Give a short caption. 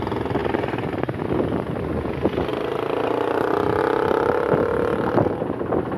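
Firefighting helicopter flying over.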